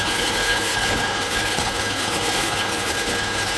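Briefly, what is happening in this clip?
Creality K2 Plus 3D printer running a manual extrude: a steady whir of its fans with a steady motor whine as the extruder pushes filament through the hot nozzle.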